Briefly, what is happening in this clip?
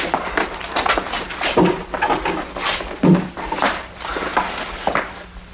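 Footsteps of people walking, a string of irregular short scuffs and clicks with a couple of heavier thuds.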